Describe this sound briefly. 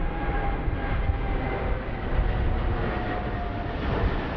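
Boeing 787 airliner's twin jet engines at climb power as it climbs away overhead just after takeoff. A loud, steady engine noise carries whining tones that slowly fall in pitch as it passes and recedes.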